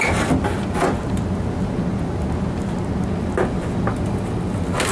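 A few light knocks and clicks from the plastic top cover of a TRS-80 Model 4D, CRT attached, as it is lifted off the chassis and handled.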